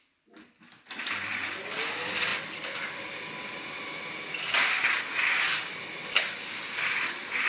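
A few soft steps and knocks, then a canister vacuum cleaner switches on about a second in, its pitch rising as the motor spins up. It then runs steadily, swelling louder several times as the floor head is pushed back and forth over the hard floor.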